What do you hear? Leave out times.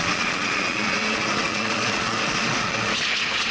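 A 2005 Honda CBR1000RR Fireblade's inline-four engine running steadily under way, mixed with the rush of riding.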